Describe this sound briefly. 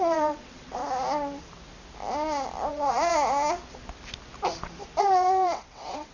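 A four-month-old baby cooing and babbling.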